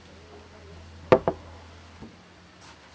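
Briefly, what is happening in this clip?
Sharp knocks and clicks of a ceramic bowl and dishes being handled.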